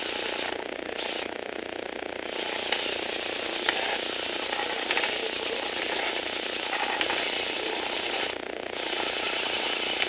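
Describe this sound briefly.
Electric motor driving the plastic gear train and leg linkages of a four-legged Lego Technic walking robot. It gives a steady whirring grind, broken now and then by sharp clicks.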